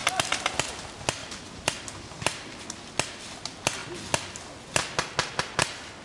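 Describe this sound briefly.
Paintball markers firing.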